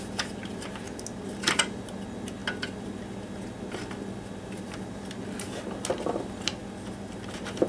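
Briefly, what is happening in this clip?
Clicks and knocks of a Black & Decker Firestorm drill's plastic housing halves being handled and pressed together on a wooden workbench.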